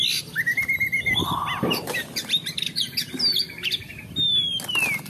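Several wild birds chirping and calling, with a rapid trill about half a second in and a long falling whistle near the end. A few light knocks come from muddy plastic toys being handled.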